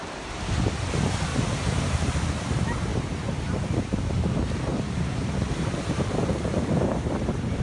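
Small waves breaking and washing over the sand in shallow surf, with wind buffeting the microphone in a heavy low rumble that grows louder about a second in.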